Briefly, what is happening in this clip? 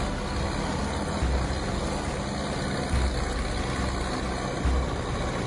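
A fishing boat's engine running steadily under a loud rush of wind and water.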